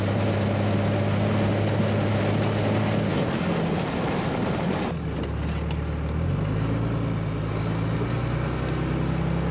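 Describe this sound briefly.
A 24-valve VP44 Cummins turbo-diesel inline-six pulling a truck down the road, with a stock-size exhaust, aftermarket muffler and turndown, and an HY35 turbo with its silencer ring removed, heard from inside the cab.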